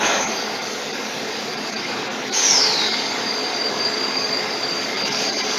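Three-phase industrial vacuum cleaner running, its floor nozzle sucking up spilled liquid and debris. About two and a half seconds in, the suction gets louder and a high whistle drops in pitch, then holds steady.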